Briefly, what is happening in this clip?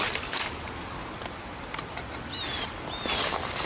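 Machete blade chopping into small wet dead branches.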